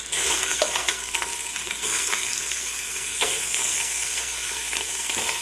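Oxtail pieces sizzling as they sear in hot oil in a stainless steel stockpot. The sizzle swells about half a second in as more pieces go into the pan.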